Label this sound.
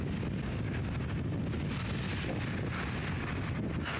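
wind noise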